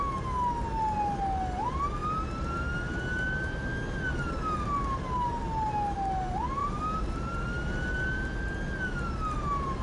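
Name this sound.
siren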